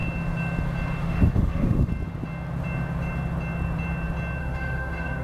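A Metra diesel commuter train approaching, a steady low rumble, with a repeating high-pitched ringing over it. A few low thumps come about a second in.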